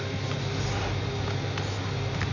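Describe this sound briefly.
Square of origami paper being folded and creased by hand: scattered crinkles and rustles.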